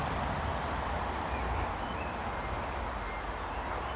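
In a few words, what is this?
outdoor ambience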